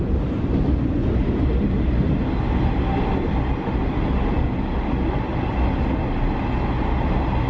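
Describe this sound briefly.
Running noise inside a JR Shikoku KiHa 40 diesel railcar: a steady engine and wheel-on-rail rumble, with occasional knocks.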